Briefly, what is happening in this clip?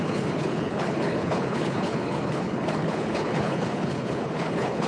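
R160 subway train accelerating.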